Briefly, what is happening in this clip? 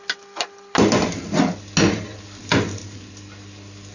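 Courgette fritter batter frying in olive oil in a non-stick pan, a steady light sizzle, with a metal spoon tapping and scraping against the pan as more spoonfuls are dropped in and flattened.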